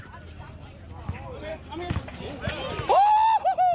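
Courtside spectators' voices chattering, with one loud, high, drawn-out shout a little after three seconds in.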